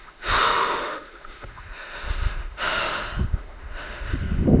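A man breathing heavily and sighing: three long, noisy exhalations about two seconds apart.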